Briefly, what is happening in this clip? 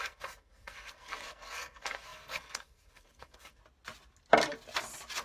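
Scissors snipping through a double layer of glued paper in a run of short, irregular cuts, with paper rustling.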